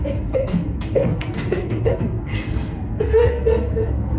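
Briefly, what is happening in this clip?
A person chuckling softly in short bursts, with a few sharp clicks.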